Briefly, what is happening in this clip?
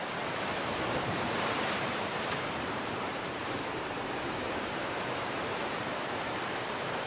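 Steady rushing wash of lake waves.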